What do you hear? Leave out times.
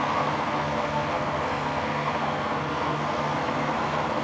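Ilyushin Il-14's Shvetsov ASh-82T radial piston engine running steadily on the ground, turning its propeller, with an even pulsing exhaust beat.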